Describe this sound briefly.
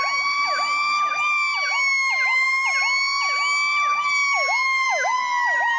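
Fire truck sirens: a wailing siren sweeps slowly up and down in pitch.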